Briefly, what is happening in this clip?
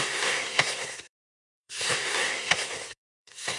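A small metal pointing trowel scraping and smoothing wet concrete.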